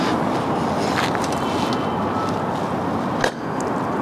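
Steady outdoor street ambience, then one sharp click about three and a half seconds in as a rider handles and mounts a folding electric fatbike.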